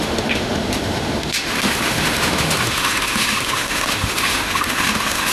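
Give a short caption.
Water trickling and splashing steadily from a small garden-pond fountain.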